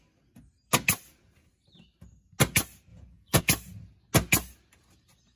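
Pneumatic nail gun fired about five times, roughly a second apart, each shot a sharp double crack as it drives a nail into the wooden wall boards.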